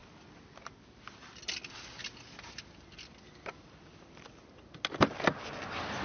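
Light clicks and handling noises inside a car cabin, then two sharp clacks from the car door latch about five seconds in, followed by a steady hiss of outside air as the door swings open.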